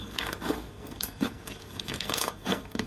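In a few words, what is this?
slime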